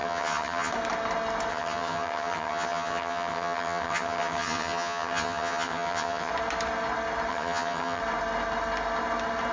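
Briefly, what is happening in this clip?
Hydraulic press's pump motor humming steadily while a plastic water bottle is crushed under the ram, with scattered sharp crackles and snaps from the plastic.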